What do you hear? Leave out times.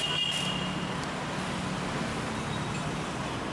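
Busy road traffic: vehicle engines running over a constant low hum.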